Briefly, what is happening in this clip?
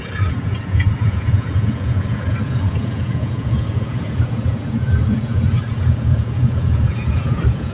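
Steady rumble of road traffic, vehicle engines running, with a short rising tone late on.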